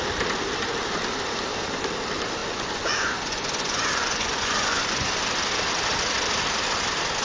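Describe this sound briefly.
Large-scale Aristo-Craft Mikado model locomotive and six coaches running down a grade on an outdoor garden track, heard faintly as a steady rolling noise.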